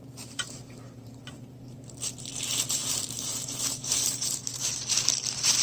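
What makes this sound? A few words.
plastic gloves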